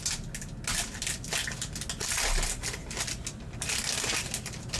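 Foil wrapper of a trading card pack crinkling and tearing as it is opened, in irregular rustling bursts, the loudest about two seconds in.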